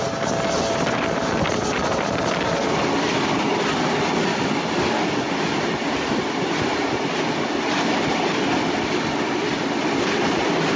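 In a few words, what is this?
steam train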